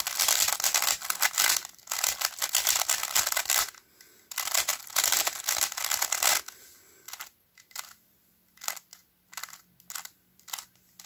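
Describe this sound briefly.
Plastic 3x3 speedcube being turned fast.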